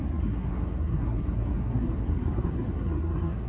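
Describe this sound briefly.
Infiniti G35's VQ35DE 3.5-litre V6 running under way, heard from inside the cabin.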